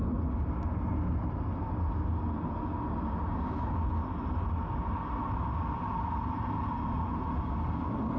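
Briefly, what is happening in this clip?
Pitztaler Gletscherexpress cable funicular running up its tunnel: a steady low rumble with a steady whine riding above it.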